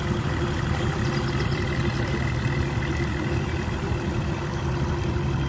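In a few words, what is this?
outboard motor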